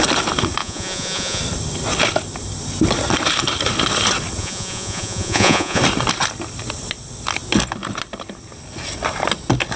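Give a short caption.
Plastic bags of hardware fasteners crinkling and rustling as a hand rummages through a cardboard box, with scattered sharp clicks.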